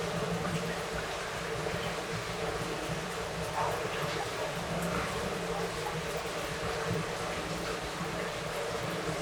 Sound effects > Natural elements and explosions
Water flowing in an Urban Stormwater drain. Moderate flow from the overflow of a Urban wetland pond.